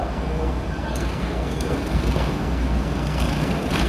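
Go-kart engines running at low speed on a dirt oval, a steady low hum, with people talking in the background.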